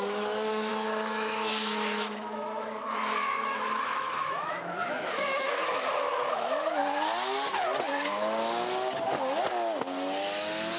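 RE Amemiya D1 Mazda RX-7 (FD3S) with a three-rotor turbo rotary engine drifting, its revs held high and then rising and falling quickly as the throttle is worked. The tyres squeal and skid, loudest about seven seconds in.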